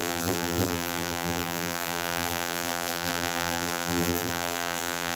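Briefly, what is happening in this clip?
Typhoon wind gusting through trees with driving rain.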